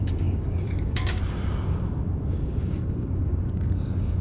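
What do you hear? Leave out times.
Steady low hum with a few sharp clicks and rustles as a freshly caught spotted bay bass is picked up off concrete and the underspin's hook is worked out of its mouth.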